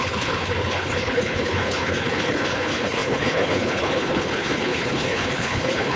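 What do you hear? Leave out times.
Freight train's locomotive horn sounding for a grade crossing.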